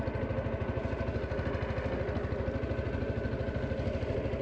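Boat engine running steadily under way, with a rapid, even pulse.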